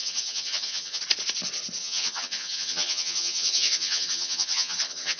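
An alcohol prep pad rubbed rapidly back and forth with gloved fingers, close to the microphone: a fast, even run of scratchy strokes, like swabbing skin clean before a procedure.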